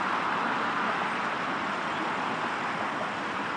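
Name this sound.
telehandler engine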